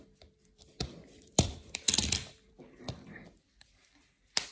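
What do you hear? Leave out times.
Plastic toy container being handled and pried at to open it: scattered sharp plastic clicks and knocks.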